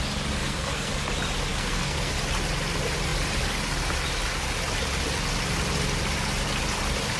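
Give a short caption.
Outdoor ambience of a wooded park.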